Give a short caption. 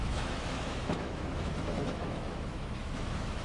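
Demolition excavator's diesel engine running steadily while its grab tears into a brick wall, with broken brick crunching and falling and a few sharp knocks.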